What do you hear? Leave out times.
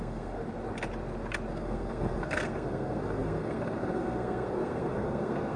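Engine and tyre noise heard inside a car's cabin as it pulls away in slow traffic, growing gradually louder as the car picks up speed. A few sharp clicks stand out over it.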